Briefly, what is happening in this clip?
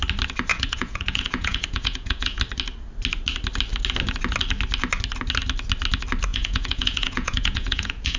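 Continuous fast typing on a Duck Viper V2 mechanical keyboard fitted with Kailh Cream linear switches on Gon 55 g springs, a polycarbonate plate and GMK Carbon keycaps: a dense run of keystroke clacks, broken by a few brief pauses.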